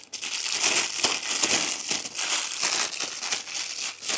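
Thin plastic packaging crinkling and rustling as it is handled and unwrapped, a dense run of irregular crackles.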